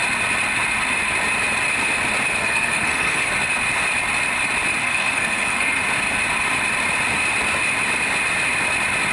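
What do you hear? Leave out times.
Jr. champ kart's engine running at racing speed, heard from on board the kart, loud and steady without breaks.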